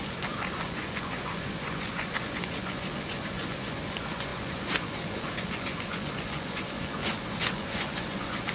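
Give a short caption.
Guinea pig gnawing a raw carrot.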